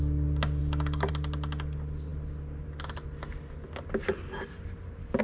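Snap-on multi-position ratchet clicking as it is worked on an engine bolt: a quick run of clicks about half a second in, then scattered clicks and taps. The tail of a guitar chord fades out underneath in the first half.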